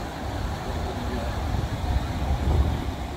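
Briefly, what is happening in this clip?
Water pouring over a small stepped weir, a steady rushing.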